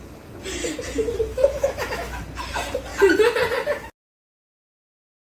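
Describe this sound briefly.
A girl and a young boy laughing in stifled chuckles and giggles behind their hands.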